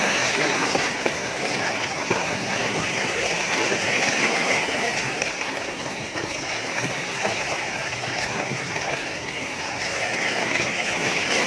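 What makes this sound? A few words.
waves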